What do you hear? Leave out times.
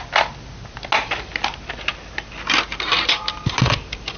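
Plastic clicks, snaps and scrapes as the top slide of a spring airsoft pistol is pried off by hand.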